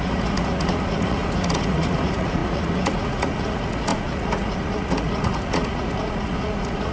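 Irregular sharp clicks and crackles, several a second at times, over a steady low hum.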